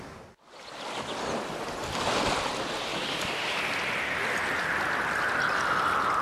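Waterfall roar fading out about half a second in, then, after a short gap, small waves lapping and breaking on a lake shore. From about two and a half seconds in, a long whoosh slides slowly downward in pitch over the waves.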